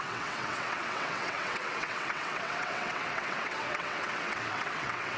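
An audience applauding, a dense, steady clapping.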